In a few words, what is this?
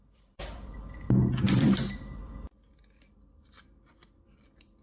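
pouring drink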